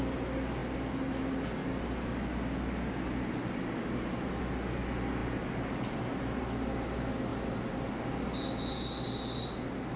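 A Taiwan Railway EMU3000 electric multiple unit standing at the platform, its onboard equipment running with a steady hum. A short high beep sounds about eight and a half seconds in.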